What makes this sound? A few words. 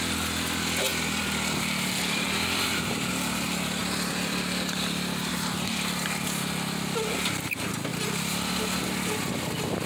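buggy engine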